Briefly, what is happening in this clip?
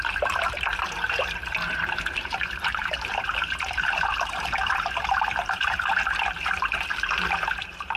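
Water spraying and splashing out of a leak in a concrete tank wall around an outlet valve.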